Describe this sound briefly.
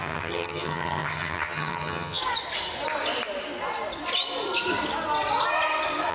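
Basketball game on a hardwood court: a ball bouncing and many short knocks of play, with players' and spectators' voices calling out, echoing in a large sports hall.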